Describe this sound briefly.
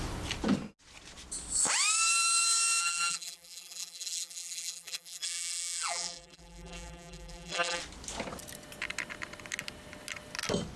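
Handheld high-speed rotary tool grinding a cast aluminium crankcase for crankshaft clearance. It runs in three short bursts.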